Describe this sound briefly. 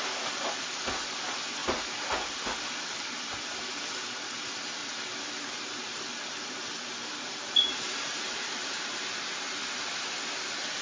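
Chicken gizzards deep-frying in a pot of hot oil: a steady sizzle of bubbling grease with small crackles.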